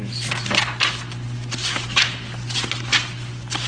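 Pages of a hymn book being flipped: a series of quick, sharp paper rustles, over a steady low hum.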